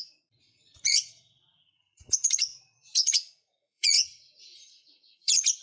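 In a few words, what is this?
lovebird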